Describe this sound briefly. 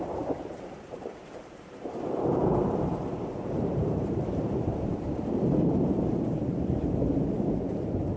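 Thunder rumbling over steady rain.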